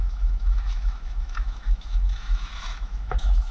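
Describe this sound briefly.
Rustling and handling noise from a player's kit and body-worn camera.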